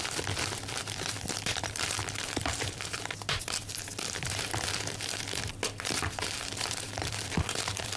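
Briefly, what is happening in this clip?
Hands squeezing and crumbling blocks of white gym chalk (magnesium carbonate) into powder: a dense, continuous crunching and crackling of many small snaps.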